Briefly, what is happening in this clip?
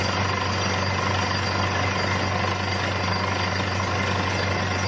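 Truck-mounted borewell drilling rig running while it drills: a loud, steady mechanical din over the low drone of the rig's engine.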